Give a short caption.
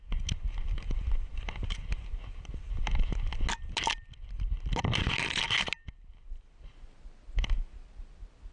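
A dog moving through snow and brush, heard from a camera strapped to its back: paw steps in snow, twigs and branches scraping past, and low rumbling bumps from the mount.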